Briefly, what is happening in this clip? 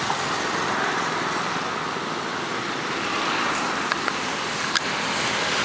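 Road traffic on a bridge.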